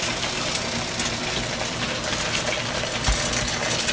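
Squid stir-frying in a stainless steel skillet: a faint steady sizzle, with a spatula scraping and ticking against the pan and one dull thump about three seconds in.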